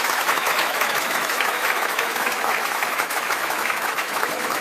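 A large crowd applauding steadily, many hands clapping at once, with a few voices mixed in.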